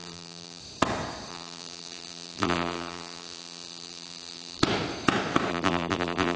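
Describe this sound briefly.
Bright Star Battleship 145-shot fireworks barrage cake firing.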